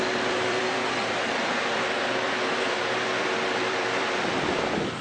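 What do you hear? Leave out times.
An electric commuter train running alongside a station platform and slowing, with a steady rumble and hum.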